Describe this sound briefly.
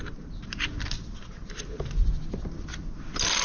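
Metal clicks and short scrapes of via ferrata lanyard carabiners being clipped, unclipped and slid along the steel safety cable, with loose gear jangling. They come irregularly, in small clusters.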